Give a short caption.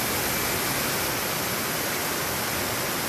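DASS GNX turbo-ramjet engine running on a test stand: a loud, steady rushing noise of jet exhaust.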